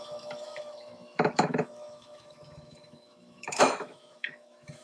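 Electric hand mixer running on low speed with a steady motor hum as its metal beaters churn powdered sugar in a glass bowl. The beaters clatter against the bowl twice, about one and a half seconds in and again just before four seconds in.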